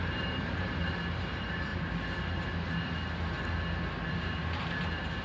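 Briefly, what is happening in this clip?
BNSF diesel locomotives of a coal train running through a grade crossing, a steady low engine rumble under a constantly ringing crossing warning bell.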